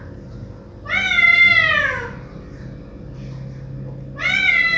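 Domestic cat meowing loudly at a closed door to be let through: two long meows, each rising then falling in pitch, about three seconds apart, with the tail of an earlier meow at the very start.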